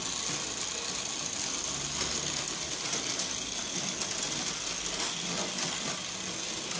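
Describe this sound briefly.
Motor and gearing of an H0-scale Edison model streetcar running on its track: a steady mechanical whirring with occasional sharp clicks.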